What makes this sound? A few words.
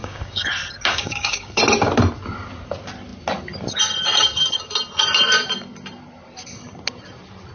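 hand tools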